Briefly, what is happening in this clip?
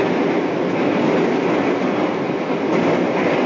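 Running noise inside a motor car of a JR Kyushu 303 series electric train: wheels rolling on the rails with scattered rail-joint clicks.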